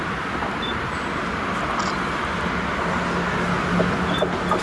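SNCB electric multiple unit approaching slowly on the station tracks: a steady rumble of wheels and running gear, with a low motor hum coming in about halfway through and growing a little louder.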